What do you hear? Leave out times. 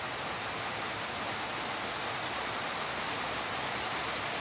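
TU7 narrow-gauge diesel locomotive's V12 diesel engine running steadily as the locomotive moves slowly during its run-round, a low engine rumble under a noisy hiss.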